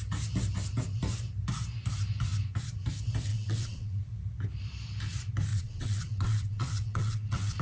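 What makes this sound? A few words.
paintbrush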